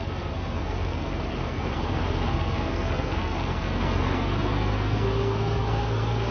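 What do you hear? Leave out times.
Oliver 1550 tractor engine running steadily as it drives, heard close up from the seat.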